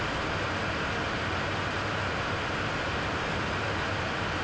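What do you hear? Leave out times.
Steady cabin noise of a Beechcraft Premier 1A twin-turbofan business jet in flight: an even rush of airflow over a constant low hum.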